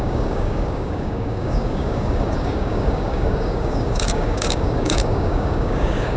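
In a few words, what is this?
camera shutter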